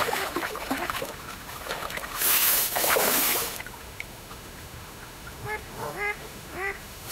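A hooked carp splashing and swirling at the water's surface while being played to the bank, twice, the second near the end. A few faint, short bird calls come in between.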